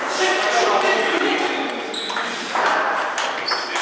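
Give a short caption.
Table tennis ball clicking repeatedly off the rubber paddles and the table in rallies, each hit a short sharp ping.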